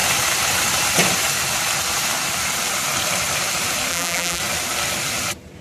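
Chicken and green peas sizzling in a nonstick pan, a steady hiss with one light tap about half a second in; the hiss stops abruptly near the end.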